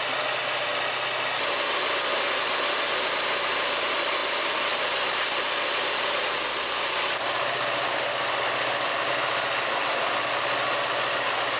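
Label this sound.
car engine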